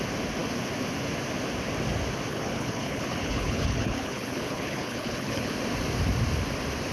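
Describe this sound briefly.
A muddy mountain river in flood, rushing steadily over stones, with wind buffeting the microphone in a few short gusts.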